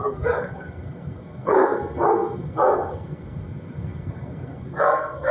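Dog barking: one bark about half a second in, three quick barks in the middle, and two more near the end.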